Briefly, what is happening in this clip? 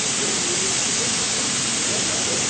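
Steady hiss of water spraying from a sprinkler installation's nozzles into fine mist.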